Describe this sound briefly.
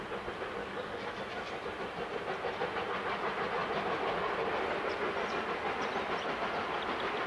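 Steam locomotive hauling a train past.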